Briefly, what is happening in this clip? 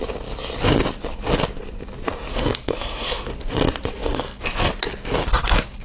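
Close-miked crunching of a slab of purple crushed ice being bitten and chewed: a steady run of sharp, crisp crunches.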